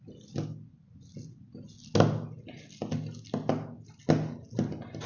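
Fingers kneading a soft, sticky sweet mixture in a small steel bowl: irregular soft thumps and squishes, about six in all, as the mixture is pressed against the bowl.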